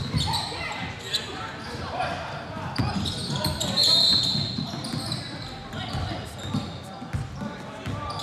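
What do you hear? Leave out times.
Basketball dribbling on a hardwood gym floor during a youth game, echoing in a large hall, under indistinct shouting from players and spectators.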